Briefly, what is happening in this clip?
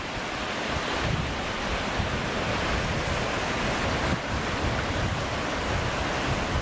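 Ocean surf breaking and washing in at the shore.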